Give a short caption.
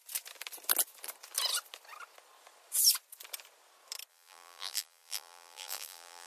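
Irregular sharp clicks and knocks of lumber and tools being handled as a wooden frame is screwed together, with short wavering whines from a cordless drill.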